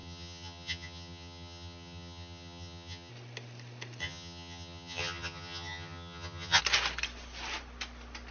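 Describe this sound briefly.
Light taps and clicks of a fork and fingers pressing fried rice and wrapping it in rice paper on a wooden cutting board, over a steady low hum.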